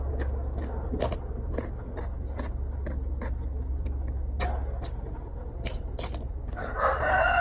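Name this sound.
rooster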